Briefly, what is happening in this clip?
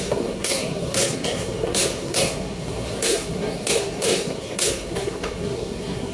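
Plastic chess pieces being set down hard and a chess clock being pressed in quick succession.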